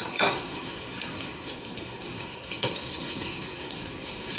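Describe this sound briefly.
Chicken pieces deep-frying in hot oil: a steady crackling sizzle.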